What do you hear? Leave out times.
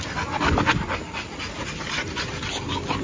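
A dog panting steadily with quick, rapid breaths.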